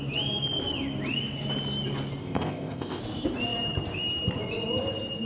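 A reining horse's hooves on arena dirt, with several long, level whistles from spectators, each swooping up at the start and some dropping away at the end.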